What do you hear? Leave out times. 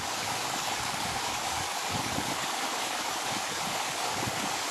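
Torrential monsoon-style downpour: heavy rain falling steadily as an even, loud hiss on paving and garden plants.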